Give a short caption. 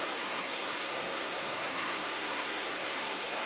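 Automated sawmill lumber-handling line running: chain conveyors and motors make a steady, dense machine noise.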